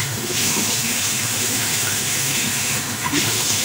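Bathroom sink faucet running in a steady stream while a wet puppy is rinsed under it, the water spilling off the dog into the basin.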